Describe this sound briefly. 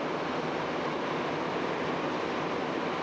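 Montreal Metro MR-73 rubber-tyred train running at speed through a tunnel, heard from inside the car: a steady, loud running noise with a low hum underneath.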